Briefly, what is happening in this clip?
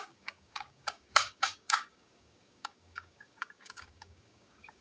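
Small plastic clicks, taps and rattles as plastic toy train parts and couplings are handled and fitted on a tabletop.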